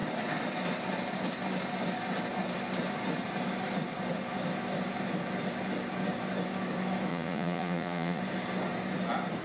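Commercial blender, its jar under a clear sound-enclosure hood, running steadily as it blends ice, milk, yogurt and blueberries into a smoothie. It shuts off near the end.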